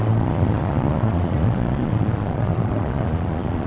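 Steady street traffic noise with the low hum of a running vehicle engine.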